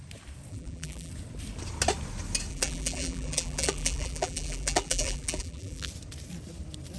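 Hand squeezing and mixing chopped vegetables with flour and sauce on a stainless steel plate: wet rubbing, with quick clicks against the metal that come thickest in the middle.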